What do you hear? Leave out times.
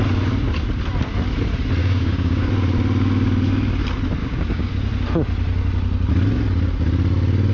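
Yamaha Ténéré 700 World Raid's parallel-twin engine running at low, fairly steady revs while riding a dirt trail, with a few knocks from the bike over the bumpy ground.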